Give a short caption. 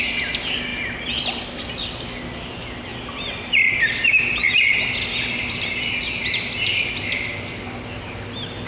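Woodland songbirds singing.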